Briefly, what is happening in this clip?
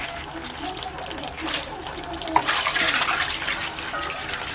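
Water splashing and dripping as soaked raw potato slices are scooped out of a tub with a plastic strainer and left to drain, with scattered small splashes and clicks throughout.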